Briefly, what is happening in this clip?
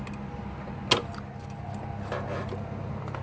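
A few sharp metallic clicks and taps of hand tools working on parts in a car's engine bay.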